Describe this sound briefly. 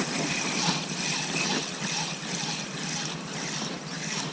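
Spinning reel being cranked to retrieve a lure: a soft, rhythmic whirring.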